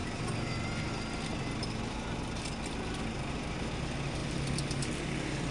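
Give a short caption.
Doosan DH55 mini excavator's diesel engine running steadily.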